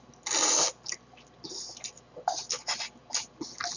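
A person slurping ramen noodles once, briefly, about half a second in, then chewing with many small wet smacking clicks.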